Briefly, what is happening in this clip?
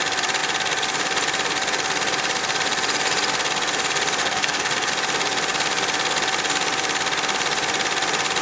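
A small electric motor running steadily with an even hum and a high whine, unchanging throughout.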